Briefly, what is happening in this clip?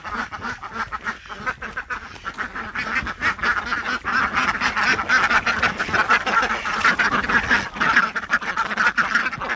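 A flock of domestic ducks quacking nonstop as they crowd in to feed on fish heads and guts.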